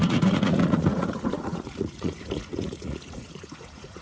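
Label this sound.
running water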